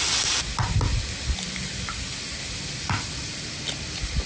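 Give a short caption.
Thin-sliced ribeye sizzling on a hot flat-top griddle steel, with a metal spatula scraping and tapping the surface as it turns the meat.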